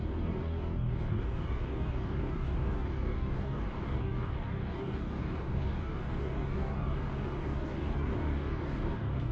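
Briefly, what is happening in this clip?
Honda Super Cub C125's single-cylinder engine and exhaust running on the move. The note falls away as the bike slows.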